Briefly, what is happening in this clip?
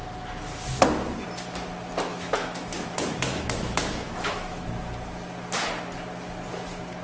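Irregular knocks, taps and clatter of kitchen things being picked up and set down in a commercial kitchen with steel counters and wire shelving.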